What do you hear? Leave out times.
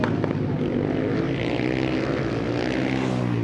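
Racing motorcycle engines on a track, several at once, revving up and dropping in pitch again and again as the bikes shift gears and brake into the corners.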